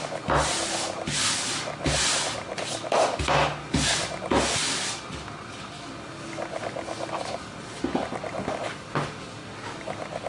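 Hands rubbing and smoothing fabric flat onto glued cardboard on a wooden tabletop: a run of brushing swishes with a few knocks in the first half, then quieter, lighter rubbing.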